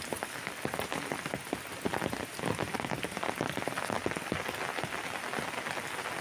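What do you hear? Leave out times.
Heavy tropical rain falling steadily.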